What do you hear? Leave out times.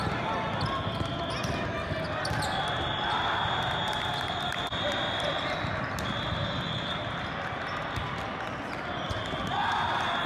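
Volleyballs being struck and bouncing on the court, a series of sharp smacks spread through the rallies, with players' shouts and background voices throughout.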